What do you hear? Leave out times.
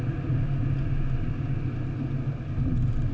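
Steady road and engine rumble heard inside a car cabin at motorway speed.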